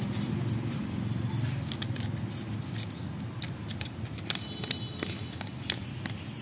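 A dry leaf crackling and scraping in short, irregular ticks as it is dragged across a terrazzo floor and batted by a kitten, over a steady low rumble.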